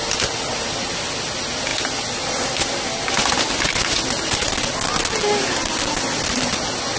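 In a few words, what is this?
timing chain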